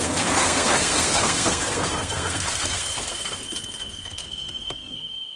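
Aftermath of a car crash in a safety film: a dense rushing noise with a low rumble that slowly fades away, and a steady high-pitched ringing tone that starts about one and a half seconds in and holds on.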